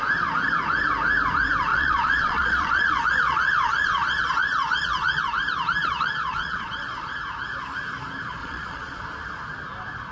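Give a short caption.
Emergency vehicle siren on a fast yelp.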